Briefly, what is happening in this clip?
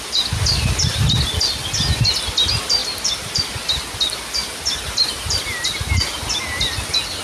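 Birds singing.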